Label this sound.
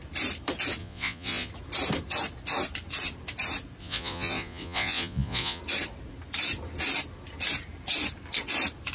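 spray can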